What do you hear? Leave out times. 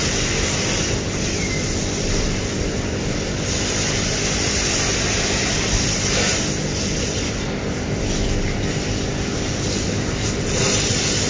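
Water running and splashing as aquarium filter media is rinsed by hand, the hiss swelling and easing, over a steady low hum.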